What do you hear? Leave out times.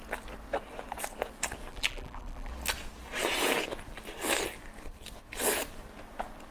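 Close-miked mukbang eating.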